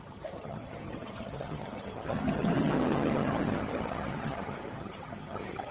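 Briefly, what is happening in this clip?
Small sea waves washing against shoreline rocks.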